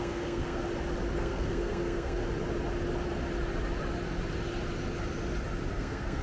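Steady ambience of a large, echoing train-station concourse: a constant low rumble with a steady hum that weakens near the end.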